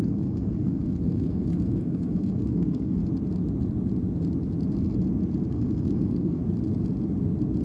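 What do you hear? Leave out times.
Steady low rumble of engine and airflow noise inside the cabin of a Boeing 737-800 climbing after takeoff, its CFM56-7B turbofans at climb power.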